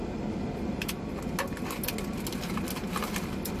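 Steady low hum of an idling car heard from inside the cabin, with a few short clicks and sucking sounds as an iced drink is sipped through a straw.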